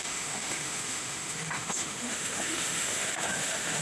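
Sliced onions and chopped ginger sizzling in hot oil in a steel kadhai, with a metal spatula stirring and scraping against the pan, giving a few short clicks.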